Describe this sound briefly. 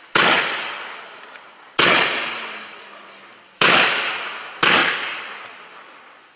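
Category 4 low-noise firework barrage firing neon comet shots one at a time.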